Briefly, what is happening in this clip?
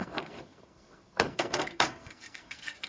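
Camp cooking gear being handled: a string of irregular clicks, knocks and rustles as a portable gas stove's pot support is fitted and a stovetop oven is pulled from its fabric drawstring bag.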